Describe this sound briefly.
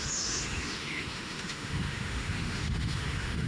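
Small songbirds singing, with many quick downward-sweeping chirps over a faint outdoor background rumble.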